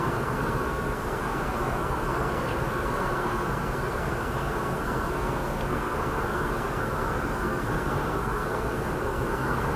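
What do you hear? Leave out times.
Steady driving noise of a car heard from inside its cabin: tyres rolling on the road and the engine running, even in level throughout.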